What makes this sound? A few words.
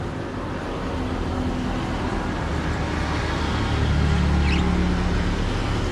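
traffic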